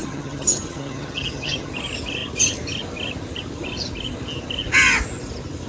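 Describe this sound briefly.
Birds calling.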